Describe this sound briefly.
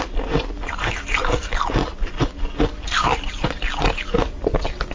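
Soft freezer frost being bitten and chewed: a dense, continuous run of fine crunches and crackles, with a few louder bites standing out.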